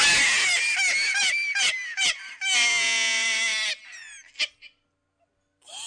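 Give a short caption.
A man laughing hard in loud, high-pitched shrieking bursts.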